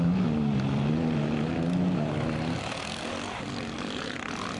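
Racing quad bike engine running hard as it passes, its note wavering up and down in pitch. From about three seconds in it gives way to a rougher, noisier sound.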